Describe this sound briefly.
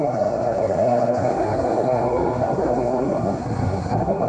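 Motorcycle engine running steadily while riding, with wind and road noise on the bike-mounted camera's microphone.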